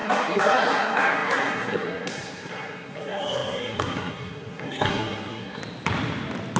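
Indoor basketball play on a hardwood gym floor: sneakers squeaking in short high chirps, a basketball bouncing, and players calling out, ringing in the large hall.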